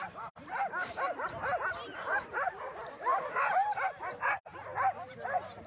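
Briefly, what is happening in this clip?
A team of harnessed Alaskan husky sled dogs barking and yelping together, many short rising-and-falling calls overlapping without pause: the excited clamour of dogs eager to run at a race start.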